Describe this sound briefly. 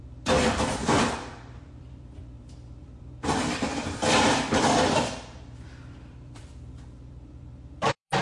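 Kitchen handling noises at a stove.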